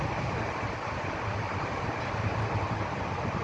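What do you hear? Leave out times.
Passenger train coach running at speed, heard from its open doorway: a steady rumble of wheels on rails.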